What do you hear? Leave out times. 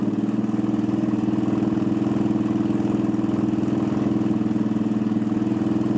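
Suzuki Thunder 125's air-cooled single-cylinder four-stroke engine, bored up with a 62 mm Satria FU piston, idling steadily.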